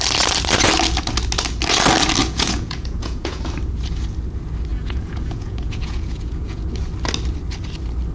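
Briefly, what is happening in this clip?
Foil wrapper of a Panini Prizm trading-card pack torn open and crinkled in gloved hands.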